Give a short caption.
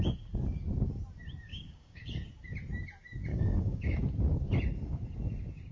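Small birds chirping in short, scattered notes.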